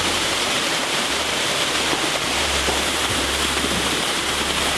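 Waterfall pouring down a rock gorge into a plunge pool: a steady, loud rush of falling and splashing water.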